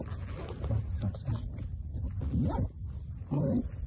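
Two short, low vocal sounds about a second apart in the second half, the loudest things here.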